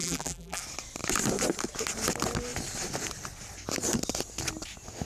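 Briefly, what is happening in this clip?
Handling noise from a handheld phone being moved about.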